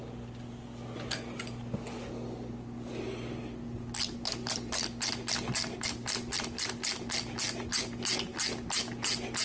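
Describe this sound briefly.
Stanley 89818 CR-V hand ratchet being worked rapidly back and forth.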